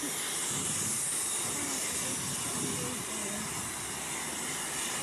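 Steam locomotive venting steam in a loud, steady hiss.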